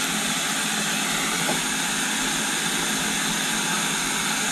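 Lexivon LX-770 butane soldering iron burning with a steady hiss, its jet tip heating heavy-gauge stranded copper wire.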